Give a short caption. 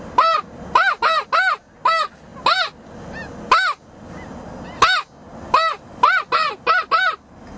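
Snow goose call blown in long runs of short, high honks, each rising and falling in pitch.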